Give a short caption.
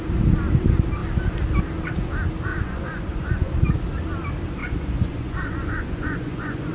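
Wild turkey gobblers fighting.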